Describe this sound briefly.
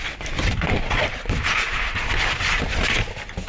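Cardboard slipcases being fetched and handled.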